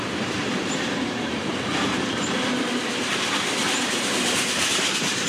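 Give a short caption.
Freight train tank cars rolling past at close range: a loud, steady noise of steel wheels on rail with a regular clacking.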